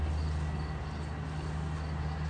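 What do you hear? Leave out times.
Steady low ambient drone with faint high tones held over it: the relaxation background track that runs under the hypnosis narration.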